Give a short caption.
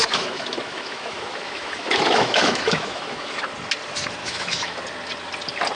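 Storm waves washing and sloshing against the hull of an ocean rowing boat, heard from inside its closed cabin: a few rushing surges.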